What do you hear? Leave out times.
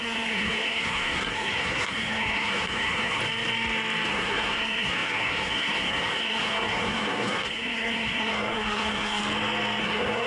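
Handheld stick blender running steadily, its motor whirring as the blade purées a pot of thick potato soup.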